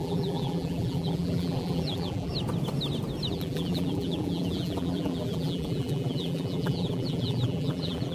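Chicks peeping: many short, high, falling cheeps overlapping without a break, over a low steady hum. The sound drops out briefly just after the start and again near the end.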